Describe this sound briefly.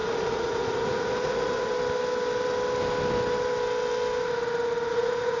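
Small FPV racing quadcopter's brushless motors and propellers, heard from its onboard camera.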